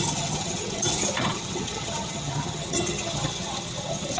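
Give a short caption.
Metal spoon stirring and scraping flattened rice (poha) with onions around a metal kadhai on a low flame, over a steady soft sizzle of frying.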